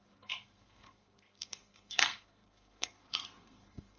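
Fineliner pen and hand moving over a sheet of paper: a few short, quiet scrapes, the loudest about two seconds in.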